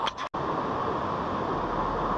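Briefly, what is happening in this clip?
Steady rush of river water flowing over stones in a rocky gorge.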